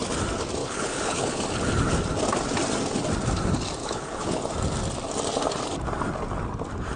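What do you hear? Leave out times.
Electric bike jolting over railway ballast stones and old wooden ties: a continuous rattle and crunch of gravel and frame, broken by frequent sharp knocks.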